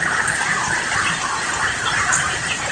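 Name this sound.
rain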